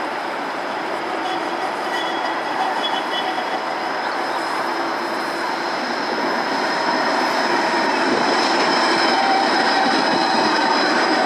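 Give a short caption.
Gold Coast G:link light-rail tram (a Bombardier Flexity 2) running on curved track, its wheels squealing with several held high tones over the running noise, growing louder as it comes close.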